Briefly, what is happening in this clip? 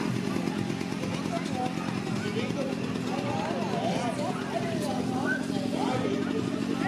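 A steady, low engine drone with a fast pulse, under many overlapping voices calling out.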